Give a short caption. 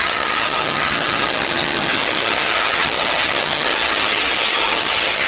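Steam-hauled passenger train running.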